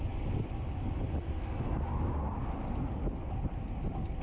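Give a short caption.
Wind rushing over a bike-mounted action camera's microphone during a descent, with steady tyre and road noise underneath.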